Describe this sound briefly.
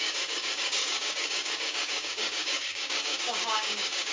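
Spirit box (radio sweep device) scanning stations, giving a steady hiss of static chopped in a fast, even rhythm. A few brief voice-like fragments break through, one late on, which the investigators take for a spirit voice saying "you".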